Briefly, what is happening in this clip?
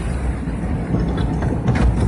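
Flume boat riding up a log flume's conveyor lift hill: a steady mechanical rumble and clatter.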